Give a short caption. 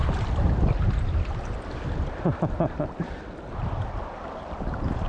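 Shallow river running over rocks, with wind on the microphone.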